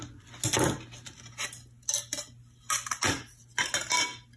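Small pieces of scrap window glass clinking and sliding against each other and the work surface as they are handled: a string of sharp clicks and short scrapes, about eight in all.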